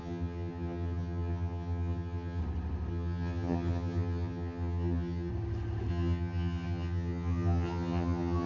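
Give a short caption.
Komatsu D58E crawler bulldozer's diesel engine running loudly as the machine works.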